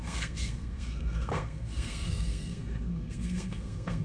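Cardboard baseball cards handled in the hands: a light click, a soft brushing slide as a card is moved off the front of the stack, and another small click.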